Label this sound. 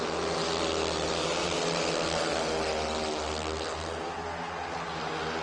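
motorcycle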